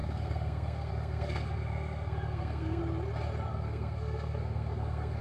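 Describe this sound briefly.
Sonalika tractor's diesel engine running steadily under load, driving a Shaktiman rotavator as it tills the soil: a steady low drone.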